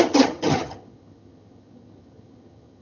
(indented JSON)
{
  "title": "Montreal: Apt., Terrasse St. Denis - Apt. 407 334, Terrasse St. Denis",
  "date": "2008-06-18 15:00:00",
  "description": "equipment used: Nagra Ares MII\nKitchen extractor fan",
  "latitude": "45.52",
  "longitude": "-73.57",
  "altitude": "35",
  "timezone": "America/Montreal"
}